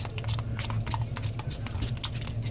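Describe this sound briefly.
Plastic sour cream tub being handled, giving a quick irregular run of clicks and crackles.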